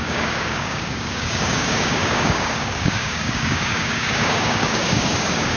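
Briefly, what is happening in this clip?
Small waves breaking and washing over a shingle beach.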